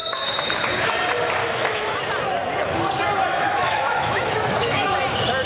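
Basketball bouncing on a gym floor during a game, a run of short thuds in a large echoing hall, with voices in the background.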